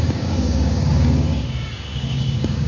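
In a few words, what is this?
rumble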